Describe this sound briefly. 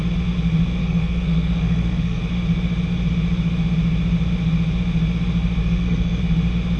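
Light training aircraft's piston engine and propeller droning steadily, heard from inside the cockpit in cruise.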